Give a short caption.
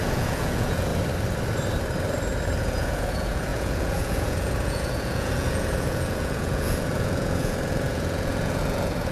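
BMW GS adventure motorcycle being ridden slowly through town traffic: a steady mix of engine, road and traffic noise with no sharp events.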